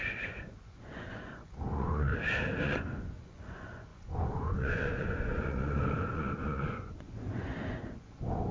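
Slow, breathy exhalations close to the microphone, alternating with quieter inhales. The longest breath out, around the middle, lasts about two and a half seconds.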